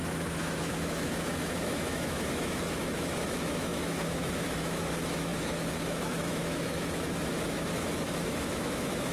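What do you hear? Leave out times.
Propeller airplane's engines and propellers droning steadily, heard from inside the cabin, with a steady low hum.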